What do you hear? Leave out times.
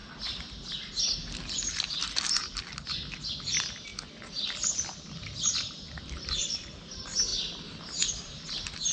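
Small birds chirping almost without pause.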